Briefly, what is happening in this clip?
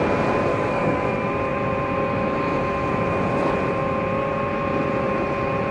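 DJI FPV drone's motors and propellers running at a steady cruise: an even whine of several held tones over a rushing hiss.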